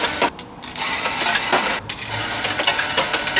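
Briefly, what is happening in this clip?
Quarters dropping one after another into a bus fare box.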